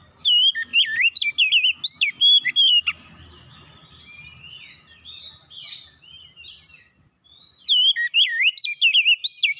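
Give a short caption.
Oriental magpie-robin singing.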